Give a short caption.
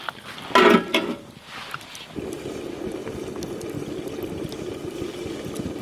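Water boiling in a steel mess tin of rice over a campfire.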